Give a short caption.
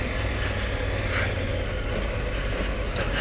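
Adventure motorcycle engine running steadily at low speed on a rough dirt track, mixed with road and wind rumble at the mounted camera.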